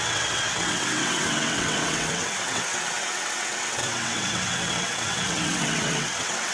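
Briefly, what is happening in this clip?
Electric jigsaw running and cutting through a wooden board: a steady motor whine over the rattle of the reciprocating blade, the pitch sagging now and then as the blade bites.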